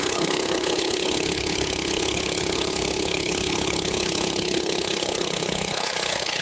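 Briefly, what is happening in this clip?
Small engine of a mini trike running while it is ridden, its low note weakening and returning a few times.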